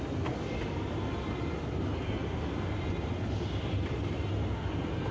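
Indoor shopping-mall ambience: a steady low rumble with a few faint clicks.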